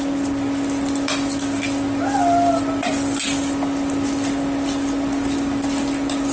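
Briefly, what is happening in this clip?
Steel spoon stirring and scraping a mashed potato and onion stuffing in a stainless steel bowl, with scattered clinks of metal on metal.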